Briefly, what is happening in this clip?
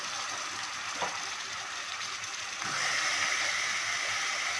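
Raw chicken pieces sizzling in hot oil with browned onions in a karahi, with a few crackling pops.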